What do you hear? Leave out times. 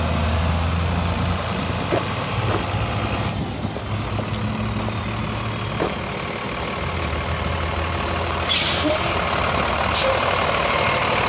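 Diesel engine of a 2006 Freightliner single-axle truck tractor running steadily.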